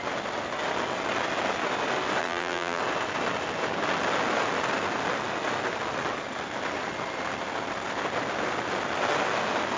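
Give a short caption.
Wind and road noise of a motorcycle at expressway speed, picked up by a helmet-mounted camera.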